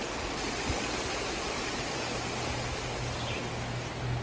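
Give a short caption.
Shallow creek water running over rocks: a steady rushing sound.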